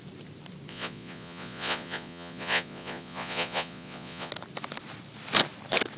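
Irregular crackling and rustling of grass blades brushing right against the microphone, a string of sharp clicks that begins about half a second in and is loudest near the end.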